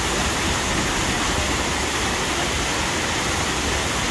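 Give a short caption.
Water from a river rapids ride's waterfall pouring over a concrete weir and down a stepped drop into the channel, a steady loud rush of falling and churning water.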